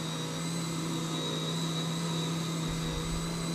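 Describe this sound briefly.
Philips countertop blender running steadily, puréeing spinach into a thick green paste, its motor hum and high whine holding one pitch.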